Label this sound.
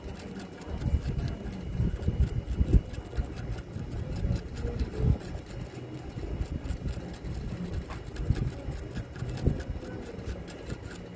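brush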